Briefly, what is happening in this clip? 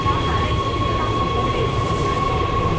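Hohhot Metro Line 1 train running, heard from inside the car: a steady low rumble of the wheels on the track with a thin, steady high whine over it, the whole slowly growing louder.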